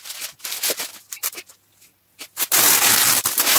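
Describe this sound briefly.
Clear cellophane wrap around a gift hamper crinkling and rustling as it is handled and folded.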